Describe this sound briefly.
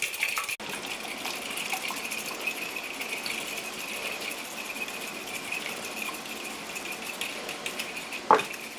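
Eggs and spices being beaten in a bowl.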